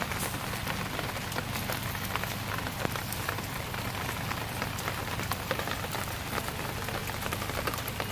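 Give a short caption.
Meat sizzling and charcoal crackling under a wire grill basket over a charcoal fire: a steady crackling hiss.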